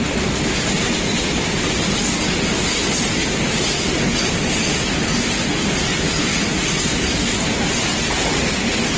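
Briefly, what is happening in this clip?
Loud freight train of covered goods wagons passing close by, its wheels rumbling steadily on the rails with a clickety-clack over the rail joints.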